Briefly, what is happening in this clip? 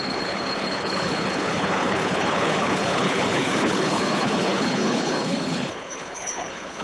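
Diesel shunting locomotive of the DB V60 type (Class 360) running as it hauls goods wagons past, its engine hum joined by a thin, steady high wheel squeal, growing louder as it nears.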